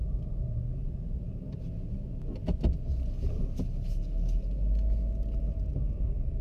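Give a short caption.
A 2010 Dodge Charger SXT AWD's engine and drivetrain running at low speed, heard from inside the cabin as a steady low rumble.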